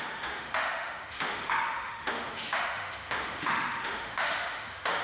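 Table tennis rally: the ball clicking off the paddles and bouncing on the table, in a steady back-and-forth of about two hits a second.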